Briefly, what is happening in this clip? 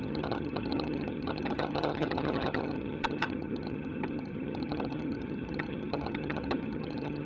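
Bicycle ride noise picked up by a camera on the moving bike: steady rumble of tyres and wind, with a few sharp knocks from bumps in the road.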